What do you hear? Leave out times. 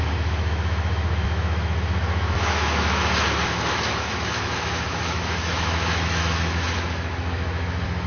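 Wood chipper running with a steady, heavy engine drone.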